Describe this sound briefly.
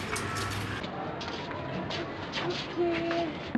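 Location sound of people walking and moving about, with footsteps, scattered knocks and indistinct voices.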